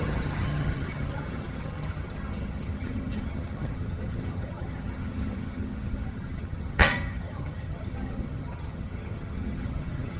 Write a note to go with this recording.
walking out of the MR and the noise street, Sony PCM D50 + Soundman OKM II